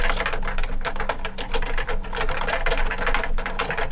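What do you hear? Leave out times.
Continuous fast typing on a JUKI Celavi FK212-JS keyboard with Topre Hipro switches fitted with 25 g domes, the board resting on two stacked desk mats.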